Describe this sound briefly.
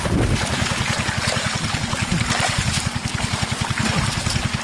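Shallow floodwater rushing through a grassy channel, with splashing as fish thrash in the current and hands grab at them. A low, fast-pulsing rumble runs underneath.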